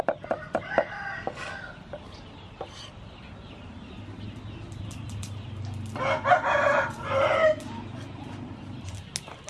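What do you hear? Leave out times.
Steel cleaver chopping garlic on a wooden chopping block: scattered chops.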